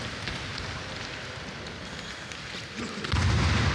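Low hall noise of wrestling practice in a large, echoing gym, with a couple of faint clicks. Just after three seconds a sudden loud thud rings on through the hall.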